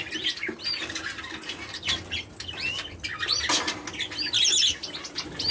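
Small aviary birds, canaries and finches, fluttering their wings in the flight cage, with scattered short, high chirps.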